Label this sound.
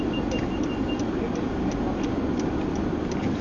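ticking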